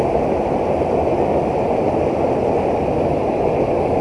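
Fast-flowing river rushing over rocks and a small weir: a steady, even wash of water noise. The river is running high and fast after days of rain.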